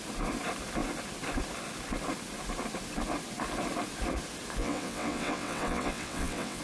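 Footsteps on a gritty concrete path, about two steps a second.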